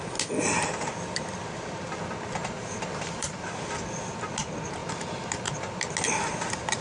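X-Acto knife carving a leftover stub of plastic off a black plastic jig: sharp, irregular clicks as the blade catches and chips the plastic, over faint scraping, with the clicks bunching up a little past the middle.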